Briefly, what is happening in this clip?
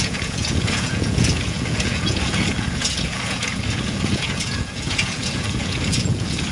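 Horse-drawn, ground-driven hay loader working through a windrow: a steady rattle and rustle of loose hay with irregular metallic clicks and knocks from its raking bars and gearing.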